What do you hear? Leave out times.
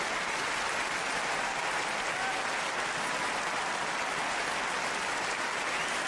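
Audience applauding, a steady unbroken wash of many hands clapping.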